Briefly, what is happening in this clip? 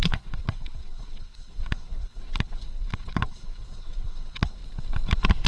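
Mountain bike ridden fast over a rough dirt trail: a constant uneven clatter and rattle of the bike over roots and rocks, over a low rumble of tyres and wind.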